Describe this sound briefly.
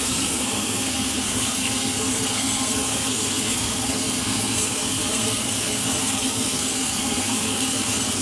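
Tap water running steadily into a sink while a face is washed with cleansing foam.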